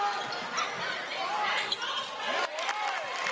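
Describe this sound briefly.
Live basketball game sound in a gym: the ball bouncing on the hardwood, sneakers squeaking, and a crowd shouting and cheering throughout.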